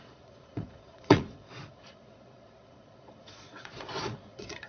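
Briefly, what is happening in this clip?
ZTW Beast Pro 300 A ESC, a finned metal case with a fan and thick power leads, being handled and set on a tabletop: irregular rubbing, clicks and knocks, over a faint steady hum.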